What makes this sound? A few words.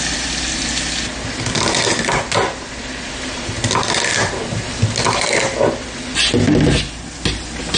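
kitchen cooking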